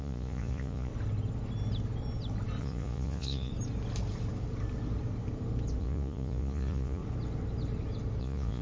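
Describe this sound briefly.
A motorboat's engine running steadily.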